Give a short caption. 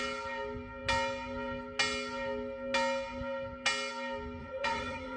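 Large church bell of about 330 kg, tuned to B-flat and cast by Karol Schwabe of Biała in the 1920s, ringing steadily.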